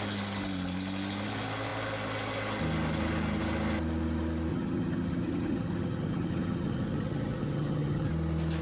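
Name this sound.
car engine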